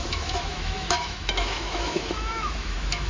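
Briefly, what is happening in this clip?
A metal ladle stirring chicken pieces in a large aluminium pot, scraping and clinking against the pot several times, over the steady sizzle of the meat frying.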